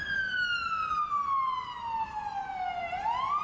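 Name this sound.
fire engine siren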